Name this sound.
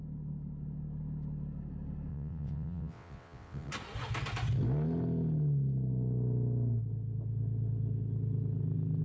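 car engine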